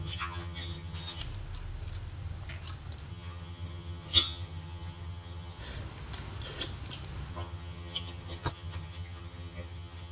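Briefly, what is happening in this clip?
Close-miked chewing and wet mouth sounds of a person eating sauce-coated whelks, broken by scattered sharp clicks of a metal pick against the shells.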